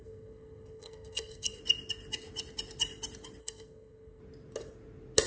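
A thin metal tool scraping at the burnt copper contact plate of an electric kettle's base connector: a quick run of about a dozen short strokes. Two sharp clicks follow near the end, the second louder.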